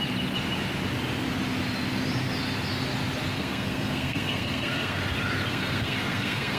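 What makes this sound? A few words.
wild turkey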